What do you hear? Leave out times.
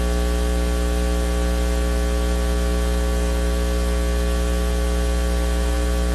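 Low, steady electrical mains hum on the sound feed, made of many evenly spaced steady tones.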